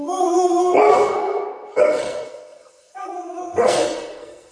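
Alaskan Malamute vocalising: drawn-out woo-like sounds broken by sharp barks, the loudest about one, two and four seconds in.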